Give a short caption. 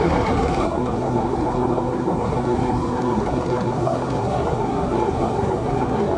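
Diesel engines running steadily.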